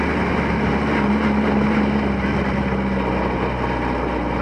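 Formula Ford open-wheeler's engine running at a steady pitch, heard from the cockpit, with wind rushing over the microphone.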